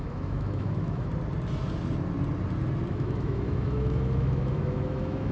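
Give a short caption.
Scania K114EB4 coach's diesel engine and drivetrain heard from inside the cabin while under way, with interior fittings rattling and clicking.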